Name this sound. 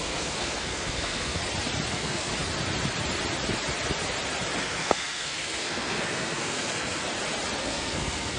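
floodwater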